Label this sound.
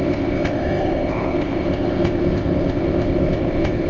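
outboard motor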